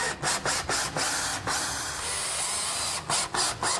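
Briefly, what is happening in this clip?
Cordless drill with a square-drive bit driving 3-inch screws into wood.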